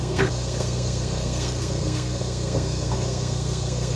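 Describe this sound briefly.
Hydraulic floor jack being pumped to lift a motorcycle engine into its frame.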